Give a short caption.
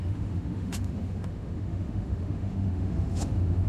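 Car interior noise while driving.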